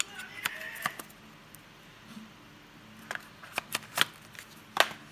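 Cardboard smartphone box and its paper insert being handled: irregular sharp clicks and taps as the white charger and cable are lifted out, with the loudest knock about four and a half seconds in.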